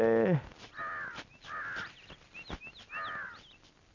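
A bird cawing three times, about a second apart, with small birds chirping high between the caws.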